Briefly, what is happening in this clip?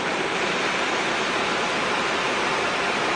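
A steady rushing noise that holds unchanged throughout.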